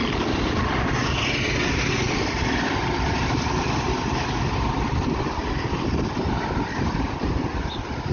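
Wind buffeting the microphone of a camera carried on a moving bicycle, heard as a steady, uneven low rumble.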